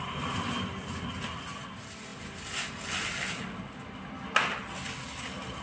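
Aluminium foil crinkling as rotis are wrapped in it, over a steady low rumble, with one sharp click nearly four and a half seconds in.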